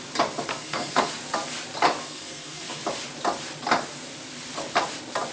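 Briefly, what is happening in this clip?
Metal wok spatula scraping and knocking against a steel wok as noodles are stir-fried, with a steady sizzle of frying underneath.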